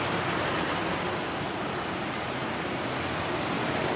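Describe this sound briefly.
Busy road traffic: heavy trucks and motorcycles passing, with their engines running over constant tyre and road noise.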